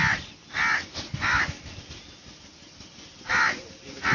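A crow cawing five times in short harsh calls: three in quick succession, a pause, then two more near the end.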